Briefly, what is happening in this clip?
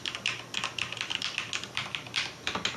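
Typing on a CoolerMaster Quickfire Rapid keyboard fitted with lubed Cherry MX Vintage Black linear switches, 62 g springs, a custom plate and thick PBT keycaps: a rapid patter of keystrokes.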